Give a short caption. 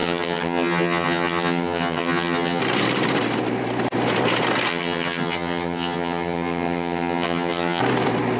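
WoodMaxx MX8600 PTO wood chipper, driven by a compact tractor, chipping branches: irregular crackling and splintering of wood over the steady hum of the tractor and the chipper's spinning flywheel.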